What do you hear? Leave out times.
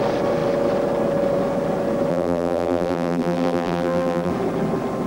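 RAF Westland Sea King search-and-rescue helicopter hovering close overhead: a steady rush of turbine and rotor noise.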